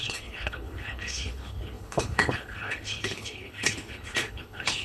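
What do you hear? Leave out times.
Cutlery clinking against dishes while eating, in short irregular clicks.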